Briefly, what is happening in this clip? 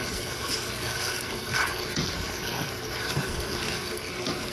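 A silicone slotted spoon stirring beef and onions in a stainless steel skillet, with a handful of sharp knocks against the pan.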